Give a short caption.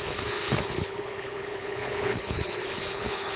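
Bench-top combination belt and disc sander running with a steady motor hum, its sanding disc grinding the edge of a wooden panel.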